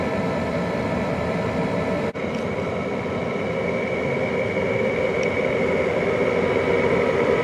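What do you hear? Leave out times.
Frigidaire window air conditioner running on its coldest setting: a steady rush of fan air over a hum of several steady tones from its fans and compressor.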